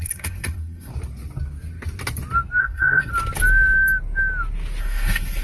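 Someone whistling a few short notes as a single pure tone that holds, wavers slightly and drops at the end. Under it runs a low steady rumble, with scattered clicks and knocks in the first half.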